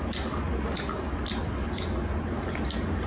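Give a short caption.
A person chewing food close to the microphone: irregular wet mouth clicks and crunches, a few sharper ones among them, over a steady low hum.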